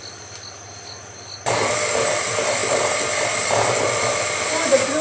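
Electric hand mixer switched on about one and a half seconds in, then running steadily as its beaters whip buttercream icing of butter, icing sugar and milk in a bowl.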